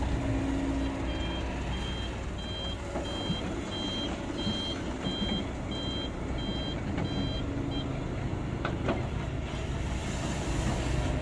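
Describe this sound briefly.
Kobelco hydraulic excavator's diesel engine running, its note rising and falling as the bucket digs soil, with a few sharp knocks from the bucket and arm.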